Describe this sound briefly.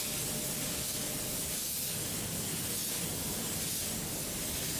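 Compressed-air paint spray gun dusting a light coat of base coat: a loud steady hiss that swells and eases with each pass.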